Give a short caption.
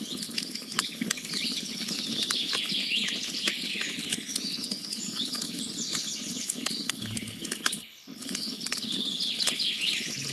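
Wood campfire crackling with frequent sharp pops and snaps, with birds chirping and trilling in the background.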